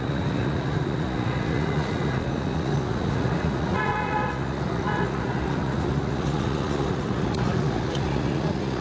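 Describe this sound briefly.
Steady low rumble of outdoor traffic noise.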